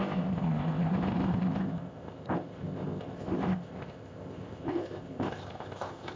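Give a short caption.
Hydraulic breaker on a Doosan excavator hammering rock in a steady rapid chatter, over the excavator's diesel engine.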